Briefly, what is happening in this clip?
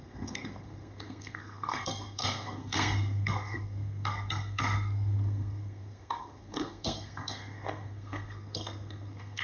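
A person chewing food with quiet mouth sounds, and scattered light clicks of a fork and knife against a glass bowl.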